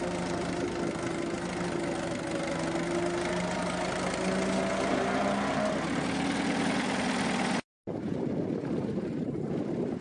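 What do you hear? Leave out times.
Case Model C tractor's four-cylinder engine running steadily under load while pulling a plough through sticky soil.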